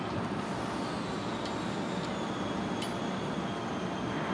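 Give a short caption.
Steady workshop machinery drone and hiss, with a few faint metallic clicks as an Allen key turns the screws fixing a steel base plate.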